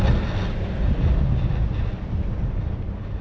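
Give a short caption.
A 1988 Doppelmayr detachable chairlift carries the chair uphill: a steady low rumble with wind buffeting the microphone. It swells and fades.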